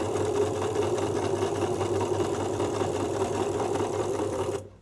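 Electric household sewing machine stitching through thick faux-fur fabric, running steadily at speed, then stopping about four and a half seconds in.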